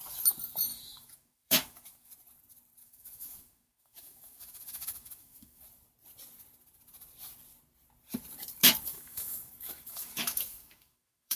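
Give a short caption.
Petrobond sand mold being knocked out of its wooden flask into a galvanized steel tub: sand rustling and scraping in stops and starts, with irregular sharp knocks and clinks against the tub and the cast aluminum bell.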